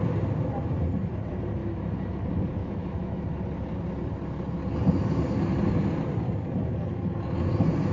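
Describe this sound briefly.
Caterpillar C13 ACERT diesel engine of a 2009 NABI 40-SFW transit bus with a ZF Ecomat automatic transmission running steadily, its pitch rising and falling a few times, with stretches of hiss.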